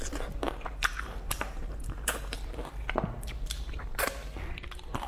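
Close-miked eating of sauce-glazed fried chicken: chewing and biting with many sharp, wet mouth clicks and lip smacks, several a second, and finger licking in the second half.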